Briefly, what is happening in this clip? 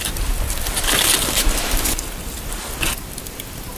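Small wood campfire crackling.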